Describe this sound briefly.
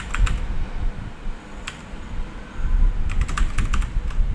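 Computer keyboard being typed on, in a few short bursts of keystrokes with pauses between, over a low steady rumble.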